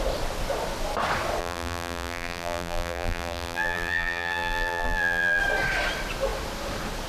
Опеченский Посад, Боровичский район, Новгородская область, Россия - Opechensky Posad July 29 2013 daytime
Summertime recording in a small Russian town called Opechensky Posad with distant dogs and cocks.
Russia